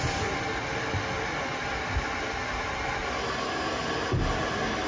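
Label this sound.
steam locomotive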